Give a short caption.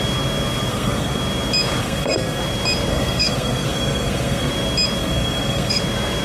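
Key-press beeps from a Sharp multifunction copier's touchscreen as an email address is typed on its on-screen keyboard: about a dozen short, high beeps at irregular intervals, one per key tap.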